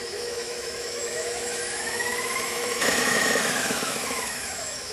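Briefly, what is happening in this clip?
Electric stand mixer running steadily, its beater churning thick cream cheese cheesecake filling in a stainless steel bowl.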